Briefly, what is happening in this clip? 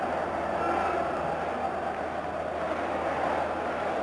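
Football stadium crowd: a steady mass of voices, the away fans chanting and singing, certainly making themselves heard in the ground after their side's equaliser.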